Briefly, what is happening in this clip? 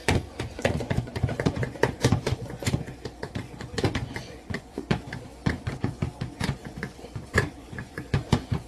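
Pancake batter being stirred in a bowl with a measuring cup.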